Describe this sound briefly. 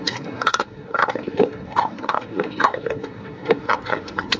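Close-miked crunching and chewing of hard, dry, brittle pieces: a fast, uneven run of sharp crackles as they are bitten and ground between the teeth.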